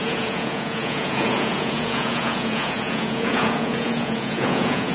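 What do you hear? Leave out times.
XCMG excavator's engine and hydraulics running steadily under a loud hiss-like noise, with a few short clanks of scrap metal as the orange peel grab handles its load.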